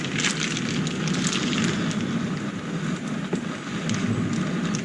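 Clarified butter sizzling and crackling in a non-stick camp frying pan over a camp stove flame, a steady rush with many fine crackles throughout.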